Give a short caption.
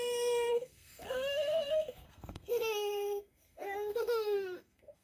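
One-year-old baby crying: one long, steady wail.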